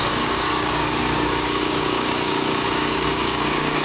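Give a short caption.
Portable generators running steadily, a continuous engine hum that holds its pitch throughout.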